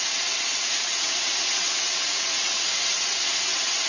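Spark-gap Tesla coil firing, with its static spark gap and the sparks from the breakout point on the top load making a loud, steady, harsh hiss.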